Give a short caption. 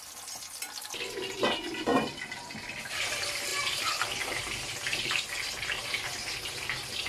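Pork longganisa sausages frying and sizzling in a stainless-steel wok. A wooden spatula stirs them, scraping and knocking against the pan in many short ticks.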